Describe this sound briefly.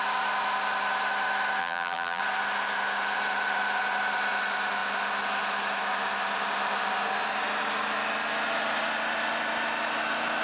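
Ford 6.0 Power Stroke V8 turbodiesel in a 2005 F-250, with aftermarket exhaust and cold air intake, running loud and steady under load while the rear tyres spin in a burnout.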